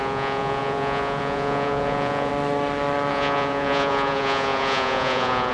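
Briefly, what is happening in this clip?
Aerobatic biplane flying overhead: the jet-assisted Taperwing Waco (the Screaming Sasquatch) with a steady engine and propeller drone.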